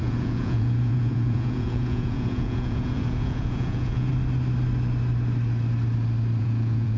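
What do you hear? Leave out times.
Honda CB650R's inline-four engine running under way at fairly steady revs.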